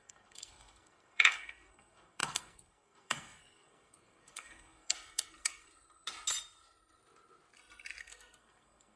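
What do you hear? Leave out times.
Eggs being knocked and cracked into a steel bowl: a scatter of short, sharp clinks, about eight in all.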